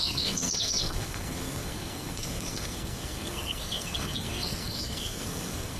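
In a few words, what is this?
bird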